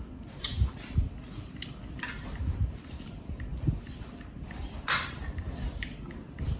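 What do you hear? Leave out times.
Scattered clinks and knocks of dishes and eating utensils.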